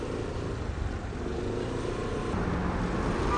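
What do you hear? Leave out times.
Steady riding noise on a Suzuki scooter in city traffic.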